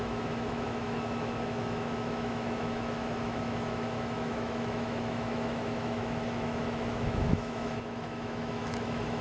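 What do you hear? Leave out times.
Steady mechanical hum made of a low drone and several fixed tones.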